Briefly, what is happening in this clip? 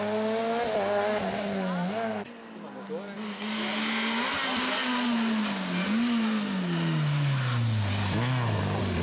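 Rally cars (Renault Clio and Opel Astra hatchbacks) passing one after another on a tarmac special stage, their four-cylinder engines revving hard and dropping back through gear changes and braking for the bends.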